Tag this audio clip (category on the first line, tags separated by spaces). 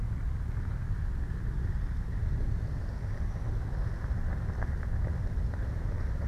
Soundscapes > Nature
meadow phenological-recording raspberry-pi soundscape